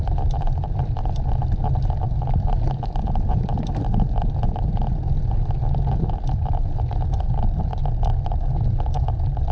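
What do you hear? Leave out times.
Wind buffeting the microphone of a camera carried on a moving bicycle, a steady heavy rumble, with the hum of tyres rolling and many small clicks and rattles from the bike.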